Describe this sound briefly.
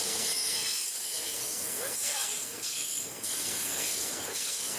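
Double-stack intermodal freight train rolling past close by: a loud, steady rumble and rattle of steel wheels on the rails, with high-pitched wheel squeal coming and going.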